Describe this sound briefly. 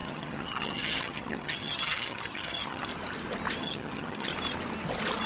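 Sea water lapping and sloshing against melting ice floes.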